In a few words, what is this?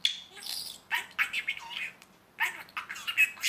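budgerigar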